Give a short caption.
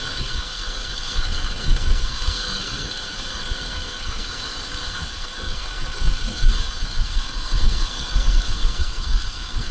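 Bajaj Pulsar RS200's single-cylinder engine running at low speed over a rough, rutted dirt track, with steady rumble and wind on the mic.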